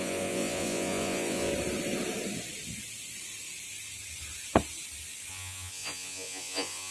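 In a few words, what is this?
metal parts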